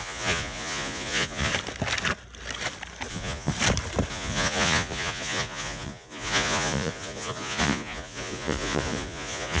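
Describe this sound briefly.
Plastic trash bags, plastic wrap and cardboard rustling and crinkling as trash is rummaged through and shoved aside by hand, with irregular sharp crackles and bumps.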